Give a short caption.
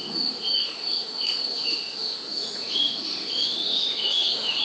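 Birds chirping and calling over a steady, high, pulsing insect trill.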